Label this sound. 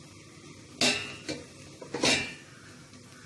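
pan lid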